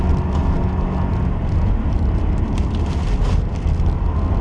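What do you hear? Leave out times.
A stock 2002 Subaru WRX's turbocharged flat-four engine is heard from inside the cabin under hard racing, its revs rising and falling as it is driven on studded tires over ice, over a constant heavy low rumble.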